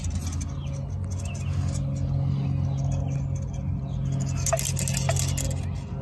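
An empty aluminium beer can being picked up and turned over in the hand: a few light metallic clicks and crinkles, over a steady low hum.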